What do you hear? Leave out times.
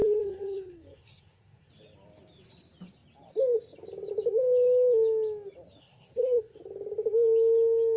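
Male puter pelung (ringneck dove) giving its bowing courtship coo.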